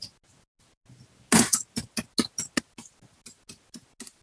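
Computer keyboard keys being typed: a quick run of clicks starting about one and a half seconds in, the first ones loudest, then fainter scattered taps.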